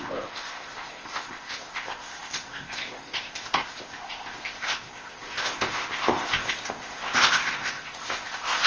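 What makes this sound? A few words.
plastic packaging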